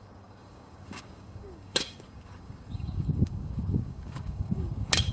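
Baseball pitches smacking into a catcher's leather mitt: two sharp pops, about 2 s and 5 s in, the second the loudest. From about halfway, wind rumbles on the microphone.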